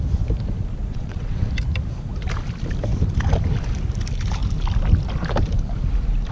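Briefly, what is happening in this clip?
Wind buffeting the microphone with a steady low rumble.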